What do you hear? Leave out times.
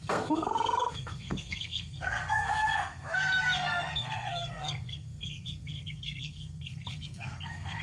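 A backyard flock of native chickens: many chicks peeping rapidly and without pause, with hens clucking over them.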